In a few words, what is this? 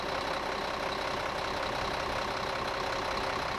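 diesel engine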